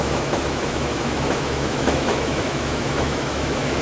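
Steady low electrical hum with an even hiss, the background noise of a small room, with faint strokes of a marker writing on a whiteboard.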